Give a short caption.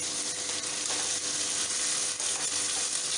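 Chopped tomatoes and capsicum sizzling in oil in an aluminium kadai, stirred with a steel spatula that scrapes and ticks against the pan. A faint steady hum runs underneath.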